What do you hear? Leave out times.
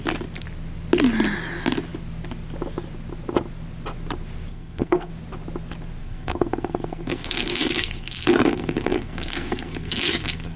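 A handful of eight plastic six-sided dice being scooped up, shaken in the hand and rolled onto a book, in repeated bursts of rattling and clacking.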